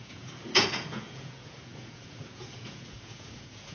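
Cloth handling: a heavy monastic robe being swung and wrapped around the shoulders, with one short, sharp rustling swish about a second in, then faint rustles.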